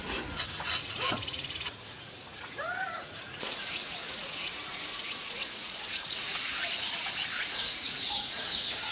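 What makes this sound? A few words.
sickle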